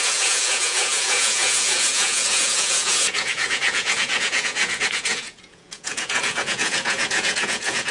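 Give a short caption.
A cordless reciprocating saw runs as it cuts through a piece of wood.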